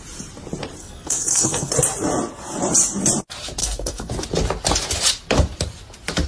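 A cat scrabbling on a wooden floor: quick, irregular taps and scuffs of paws and claws.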